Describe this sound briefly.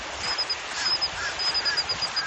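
A flock of gulls calling in many short, high, repeated notes over the steady wash of small waves on the shore.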